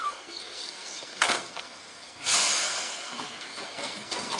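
Eizan Electric Railway 900 series railcar standing at the platform and letting out a sudden, loud hiss of compressed air, most likely the brake release before it pulls away. The hiss fades over about a second. A shorter burst comes a second before it, and birds chirp faintly at the start.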